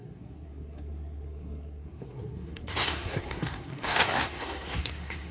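Rustling and crinkling of packaging being handled, in two bursts about a second apart, over a low steady hum.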